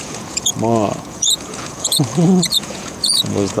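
A small bird giving short, high chirps over and over, one or two a second. Two brief low voice sounds from a man come in between.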